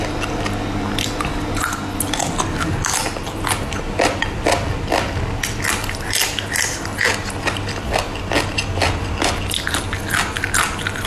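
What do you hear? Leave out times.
Close-miked chewing and biting of a braised lu wei assortment: many sharp, irregular wet mouth clicks, one after another.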